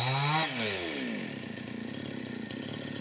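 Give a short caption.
Chainsaw engine cutting sưa (Tonkin rosewood) limbs.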